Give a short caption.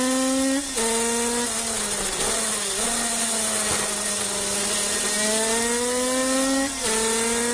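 Kreidler 50cc two-stroke racing engine at high revs. Its pitch climbs through each gear, breaks briefly at several quick gear changes, and falls off as the bike slows for corners. Wind rushes over the onboard microphone.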